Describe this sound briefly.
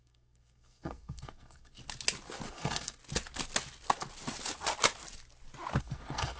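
Cardboard Panini Prizm football hobby boxes and their foil card packs being handled and opened: irregular tearing, rustling and crinkling with sharp little clicks and knocks.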